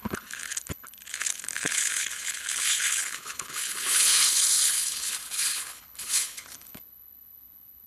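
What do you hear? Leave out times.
Small plastic beads rattling and pouring around inside a metal pencil tin.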